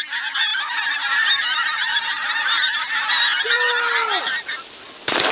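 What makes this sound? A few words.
geese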